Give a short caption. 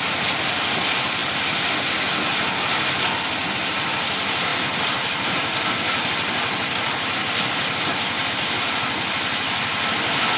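Areca nut dehusking machine running steadily, its small belt-driven engine and beater rattling as young oven-dried areca nuts are stripped of their husks.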